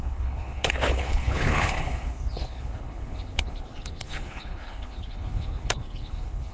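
A cast fishing lure splashes down on the pond about a second in, followed later by a few sharp, separate clicks.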